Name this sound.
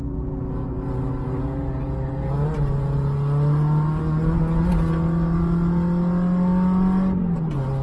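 car engine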